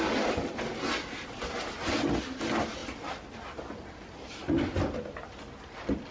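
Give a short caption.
Handling noise from unpacking a 3D printer: expanded-foam packing rubbing and scraping and plastic wrap rustling as the printer is lifted out, in several irregular spells.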